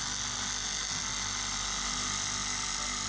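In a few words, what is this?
cloth cutting machine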